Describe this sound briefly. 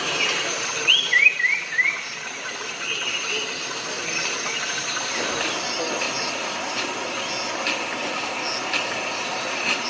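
Short bird-like chirps, some in quick clusters of two or three, over a steady background of hall murmur and hum.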